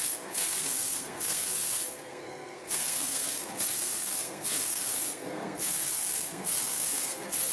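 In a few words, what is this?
spray gun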